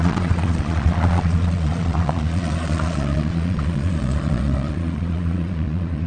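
Wind rumbling on the microphone over the low, fading rumble of a CSX freight train moving away down the line, with a car passing close by.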